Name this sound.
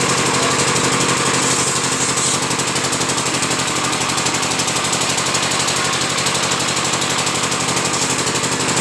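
engine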